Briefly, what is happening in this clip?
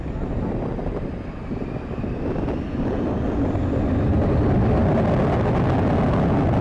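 Jet aircraft engines at high power.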